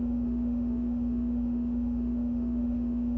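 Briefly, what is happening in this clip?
A steady, unbroken hum at one low pitch.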